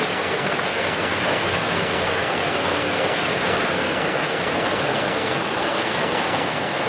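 Steady, even din of a crowded exhibition hall: many voices blending into one continuous murmur, with no single voice or knock standing out.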